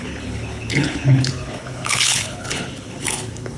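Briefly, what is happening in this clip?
Crisp crunching as a kiping rice wafer coated in latik coconut caramel is bitten and chewed: a string of sharp crunches.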